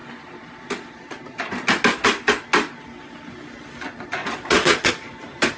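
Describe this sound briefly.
Desktop multifunction printer printing: irregular runs of quick mechanical clicks and clunks as it feeds and ejects paper.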